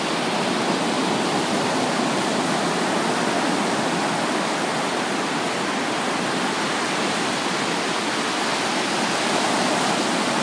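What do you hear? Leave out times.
Ocean surf.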